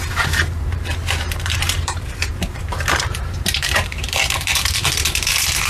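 Thin plastic toy packaging being handled and opened: a clear blister tray and a small plastic bag crinkling and crackling in the hands. Faint, scattered crackles that get busier over the last two seconds.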